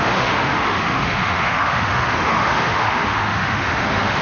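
Steady running noise of a car on the move: tyre and road noise over a low engine hum.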